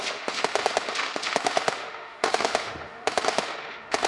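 Automatic gunfire: machine guns firing in rapid bursts of several shots, one burst after another with short pauses between, each burst trailing off in echo.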